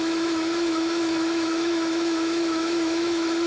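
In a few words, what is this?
blender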